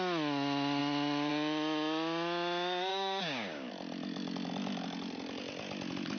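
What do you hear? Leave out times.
Husqvarna 562 XP two-stroke chainsaw revving up to full throttle and running flat out, its pitch sagging and recovering again and again as it works through wood.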